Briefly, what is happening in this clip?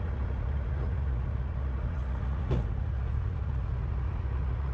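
Cat C15 six-cylinder diesel engine of a Peterbilt 389 semi truck running at low speed, a steady low drone that shifts in level a few times.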